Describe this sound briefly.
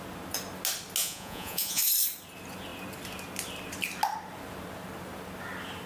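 Eggs being cracked against a glass mixing bowl.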